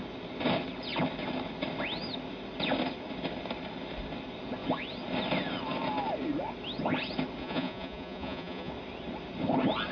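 Kenwood TS-590SG HF transceiver's receiver audio, heard from its extension loudspeaker, as the tuning knob sweeps down the 80 m band in LSB with AGC off. Band noise is crossed again and again by squeaky, gliding whistles as mistuned single-sideband stations sweep past, and it grows louder near the end as a stronger signal comes in.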